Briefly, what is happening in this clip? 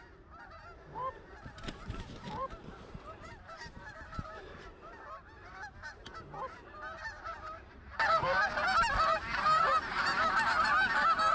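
Geese honking.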